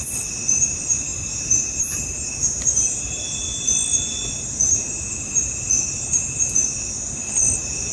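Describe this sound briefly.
Night insects calling in forest.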